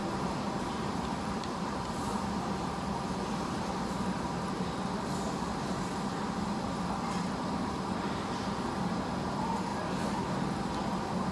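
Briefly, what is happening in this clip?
Steady background hum of a large open eating hall: a continuous low din with a few faint held tones. A few light clicks come through now and then.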